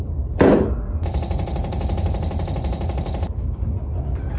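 A chiropractic drop table's section slams down once under an adjustment thrust, a single sharp loud clack. It is followed by about two seconds of a steady buzzing rattle that stops abruptly.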